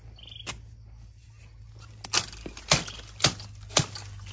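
Machete chopping into bamboo: one sharp strike, then about two strikes a second from a little past two seconds in.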